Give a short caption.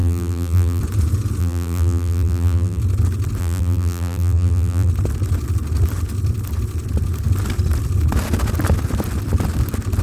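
Wind buffeting the microphone of a camera riding on a moving bicycle, a loud, gusty low rumble mixed with tyre noise on the road.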